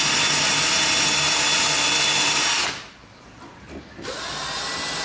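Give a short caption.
Power drill-driver running in two bursts as screws are driven.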